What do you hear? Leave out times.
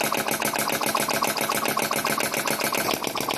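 A miniature brass spark-ignition model engine running with a rapid, uneven clatter.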